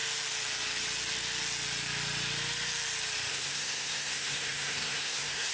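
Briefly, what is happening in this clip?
Angle grinder with a sanding disc running steadily and sanding down weathered wood, a loud motor whine over the scrape of abrasive on wood.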